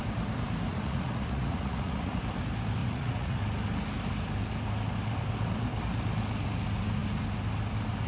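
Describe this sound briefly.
A single Merlin V12 piston engine of an Avro Lancaster running steadily on a ground run, a deep, even drone with the propeller turning.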